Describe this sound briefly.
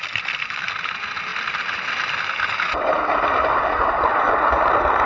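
Electric drift trike's PVC-sleeved rear wheels rolling and sliding across rough asphalt, a loud, continuous scraping rumble.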